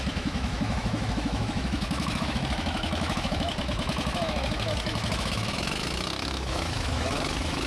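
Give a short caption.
Trial motorcycle engine running at low speed over rough ground, its note rising and falling in short surges with the throttle.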